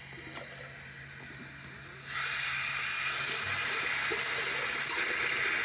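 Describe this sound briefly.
Bathroom sink faucet running with mixed hot and cold water, a steady hiss of the stream.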